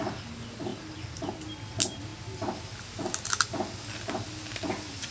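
Crunchy bites into fried crab shell: a few sharp cracks, the loudest about two seconds in and a cluster about three and a half seconds in. Behind them an even, repeating pulse goes on about two or three times a second.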